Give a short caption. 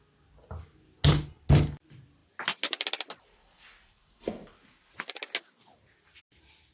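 Kitchen knife striking a thick wooden cutting board while cutting garlic cloves.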